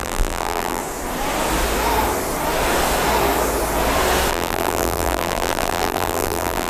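Concept2 RowErg's air-resistance flywheel spinning up from a standing start: a loud rushing whoosh that builds over the first seconds and swells with each short, fast stroke, about one stroke every 1.3 seconds.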